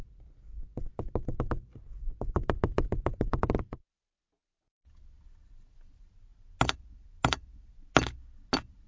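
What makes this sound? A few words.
kinetic sand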